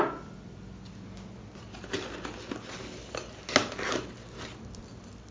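A bone china teacup set down on a wooden table with a sharp clink that rings briefly near the start. About two seconds in come rustling, scraping and a few small clicks as a saucer is worked out of its cardboard box insert.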